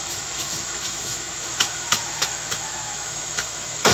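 Large kitchen knife carving a roast duck on a cutting board: a few faint, short taps of the blade in the second half, over a steady low hiss.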